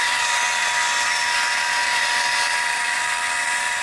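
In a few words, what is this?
bandsaw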